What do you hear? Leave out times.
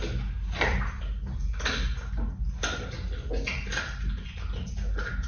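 Leopard chewing and licking raw meat.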